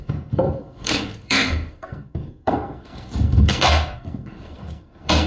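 Plywood roof sheathing being worked loose from the wooden rafters with a hand tool overhead: an irregular series of wooden knocks and creaks, the loudest a little after one second, near four seconds and past five seconds.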